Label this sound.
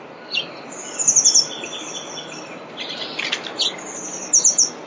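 songbird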